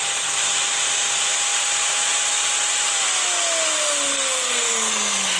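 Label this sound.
angle grinder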